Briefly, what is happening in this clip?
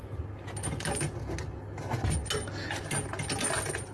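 Irregular small metallic clinks and taps of a basin mixer tap's metal fittings and tools being handled while the tap is fitted under the basin.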